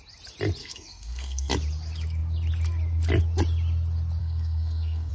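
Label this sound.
pig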